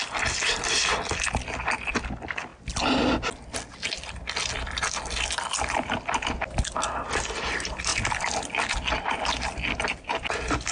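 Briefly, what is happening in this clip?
Crunchy food bitten and chewed close to the microphone: a continuous run of crisp, irregular crackles.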